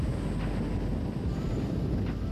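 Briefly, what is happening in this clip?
Motorcycle riding along at speed, engine and wind noise making a steady low rumble.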